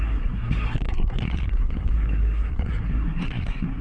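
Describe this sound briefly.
Driving noise inside a car's cabin: a loud, steady low rumble of engine and road, heaviest in the bass.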